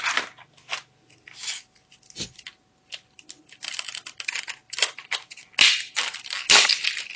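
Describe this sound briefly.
Clear plastic blister packaging crinkling and small plastic toy pots and pans clicking as they are handled: scattered sharp clicks, with two longer spells of dense crackling rustle.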